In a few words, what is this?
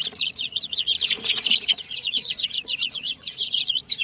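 chick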